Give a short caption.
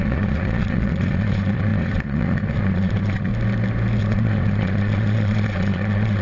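John Deere D140 lawn tractor's V-twin engine running steadily under load, driving its snowblower attachment as it throws snow, loud and close to the microphone.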